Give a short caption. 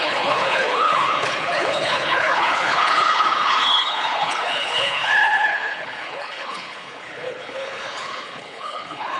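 Indoor volleyball play in a large, echoing gym: the ball being struck, sneakers squeaking briefly on the court, and players and spectators calling out.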